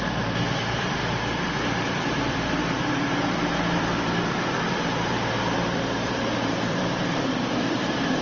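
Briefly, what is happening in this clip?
A pair of coupled Avanti West Coast Class 221 Voyager diesel-electric trains arriving, their underfloor diesel engines running.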